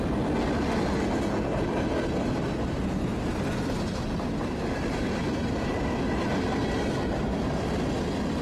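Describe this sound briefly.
Freight train of covered hoppers and tank cars rolling steadily past close by: a continuous rumble and clatter of steel wheels on the rails, with faint high-pitched wheel squeal coming and going.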